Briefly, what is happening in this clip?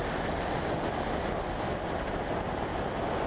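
2001 Yamaha YZF-R1's 998 cc inline-four engine running at a steady pace while the bike is ridden. Heavy wind rush over the on-board microphone is mixed in.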